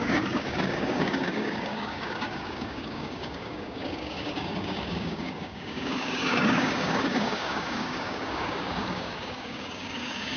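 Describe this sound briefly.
Hornby model trains running on sectional track: a whirring, clattering run with small clicks from the wheels on the rails.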